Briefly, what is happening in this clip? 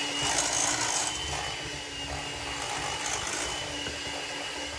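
Electric hand mixer running steadily at a constant speed, beating an egg into thick sour cream cake-donut batter in a stainless steel bowl, with a few clicks of the beaters against the bowl.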